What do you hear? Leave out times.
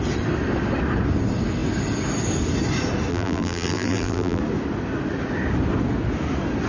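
Norfolk Southern double-stack intermodal freight train rolling past, its container well cars' wheels making a steady loud rumble on the rails, with a few brief high-pitched wheel squeals now and then.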